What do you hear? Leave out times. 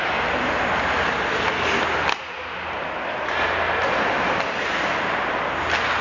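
Ice hockey play: skate blades scraping and carving on the ice, with a few sharp clacks of sticks or puck.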